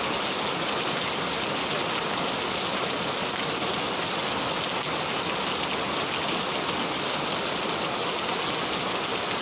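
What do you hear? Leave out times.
Heavy rain falling steadily, a dense even hiss of drops.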